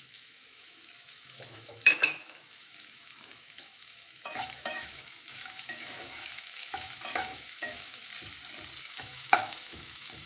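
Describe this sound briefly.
Potato cubes and chopped onion sizzling in hot mustard oil in a nonstick kadai, with a steady frying hiss. A wooden spatula stirs and scrapes the pan at irregular moments, with a few sharper knocks against it.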